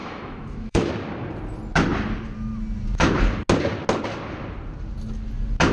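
Daniel Defense M4A1 AR-15-style rifle fired semi-automatically, about eight single shots at an uneven pace with short pairs among them. Each shot rings on briefly in the echo of an indoor range.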